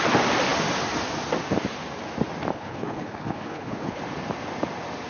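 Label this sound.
wind noise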